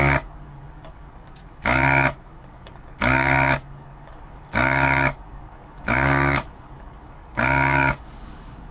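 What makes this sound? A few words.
desoldering gun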